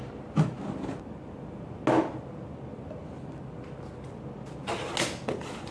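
Plastic supplement tubs and a shaker bottle being handled on a table: a few knocks and clunks, the loudest about two seconds in, then a quick cluster of them near the end as a tub is picked up.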